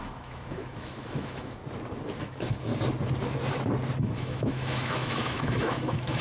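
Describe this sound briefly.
Cardboard rustling and scraping, with a few light knocks, as a long boxed doll is pulled out of a cardboard shipping box.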